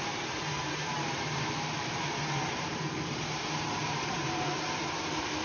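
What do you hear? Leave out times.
Handheld diamond chain saw cutting into a wall.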